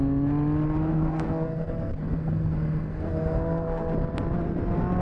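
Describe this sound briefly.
Triumph Street Triple 675's three-cylinder engine pulling hard under acceleration, its pitch climbing.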